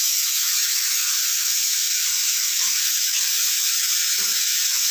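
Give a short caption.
Sliced vegetables sizzling steadily in hot oil in a wok while a metal spatula stirs and tosses them, with irregular scrapes and light knocks of the spatula against the pan.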